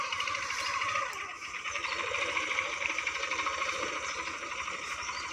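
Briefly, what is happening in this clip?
Small single-cylinder commuter motorcycle engine running at idle, a steady rapid chugging.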